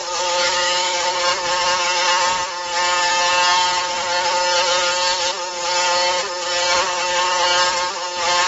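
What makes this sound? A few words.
scroll saw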